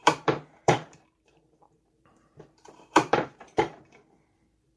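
NorthWest Short Line Chopper, a hand-lever hobby cutter, chopping through a stained wooden dowel: sharp snapping clacks of the blade coming down onto the base, three near the start and four more about three seconds in.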